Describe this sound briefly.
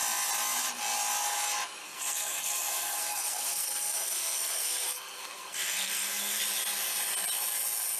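Turning gouge cutting a spinning red carob wood vase blank on a lathe: a steady hissing scrape as shavings peel off, with a few short breaks where the tool lifts.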